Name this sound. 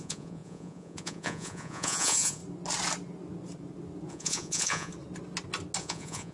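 server chassis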